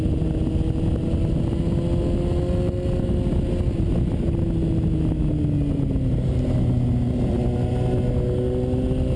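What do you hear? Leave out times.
Suzuki GSR 750 inline-four engine running at road speed under a dense wind rumble on the camera microphone.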